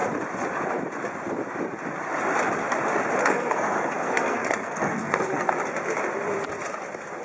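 Tsunami floodwater rushing and surging through a flooded town: a loud, steady rushing noise.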